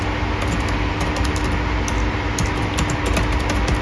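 Typing on a computer keyboard: quick, uneven runs of key clicks with short pauses between, over a steady low hum.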